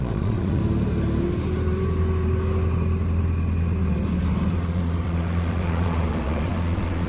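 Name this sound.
skid-steer loader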